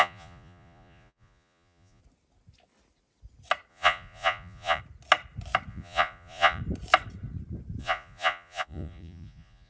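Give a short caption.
Chef's knife slicing an onion on a wooden cutting board: sharp knocks of the blade meeting the board, a few spaced strokes first.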